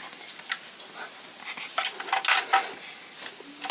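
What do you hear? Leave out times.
Irregular small clicks and taps of hard plastic as toy figures are fitted into a plastic toy van and the van is handled.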